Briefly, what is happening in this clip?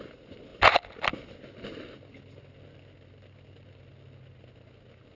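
Scuffing and rustling of clothing and boots on snow-covered ice as someone kneels down close by.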